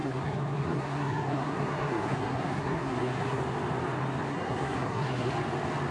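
Several BriSCA F1 stock cars' big V8 engines running together at low speed, a steady low engine drone with no revving up or down.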